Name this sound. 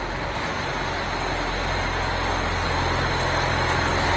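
diesel train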